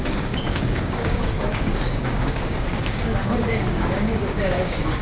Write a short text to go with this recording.
Walking in the hospital, (Sound and Taiwan -Taiwan SoundMap project/SoundMap20121129-6), Binaural recordings, Sony PCM D50 + Soundman OKM II